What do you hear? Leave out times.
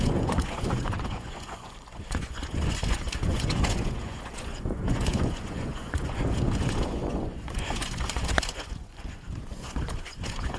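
Wind buffeting the microphone of an action camera on a downhill mountain bike at speed on a dirt trail, with the tyres rolling over dirt and roots and the bike rattling in short knocks throughout.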